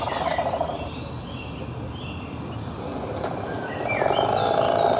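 The small electric motor and gear drive of a battery-powered 45 mm gauge model diesel locomotive running, then stopping about a second in. It starts running again about four seconds in. Birds chirp throughout, and they are clearest in the quiet pause.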